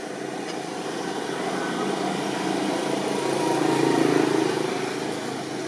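A vehicle passing at a distance: engine and road noise swells to a peak about four seconds in, then fades.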